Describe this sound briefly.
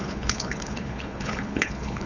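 Close-miked eating sounds: chewing, with many small irregular wet clicks as fingers press and mix sticky rice on a banana leaf. A faint steady low hum runs underneath.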